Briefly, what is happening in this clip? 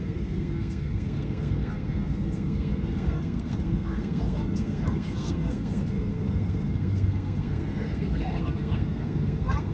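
Cabin noise of a WestJet Boeing 737 taxiing.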